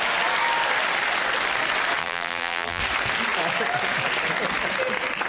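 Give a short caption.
Studio audience applauding.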